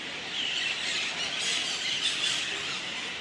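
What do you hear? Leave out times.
A flock of green parakeets screeching together, a continuous chorus of shrill overlapping calls, as they gather in their roost tree for the night.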